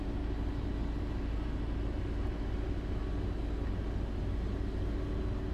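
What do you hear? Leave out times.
Heavy diesel paving equipment and trucks running steadily.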